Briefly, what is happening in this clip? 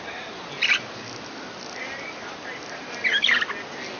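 Budgerigars giving scattered short chirps and runs of chattering calls.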